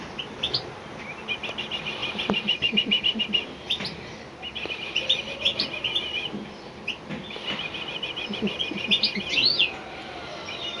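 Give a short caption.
A brood of songbird nestlings, a few days old, giving begging calls to be fed.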